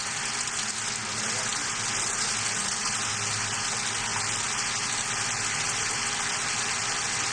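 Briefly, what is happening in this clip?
Treated wastewater gushing from an opened sample tap into a plastic bucket, a steady splashing pour that starts as the tap opens and partly falls onto a hand held in the stream. A steady low machinery hum runs underneath.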